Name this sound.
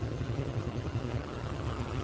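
vehicle engine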